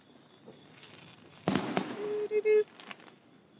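Aerial fireworks bursting at a distance: a sharp bang a little under halfway through that dies away quickly, followed by a fainter pop about a second later.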